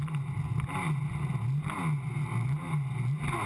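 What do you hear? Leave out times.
Sea-Doo personal watercraft engine running hard at speed, its pitch rising and falling over and over, with rushing water and spray.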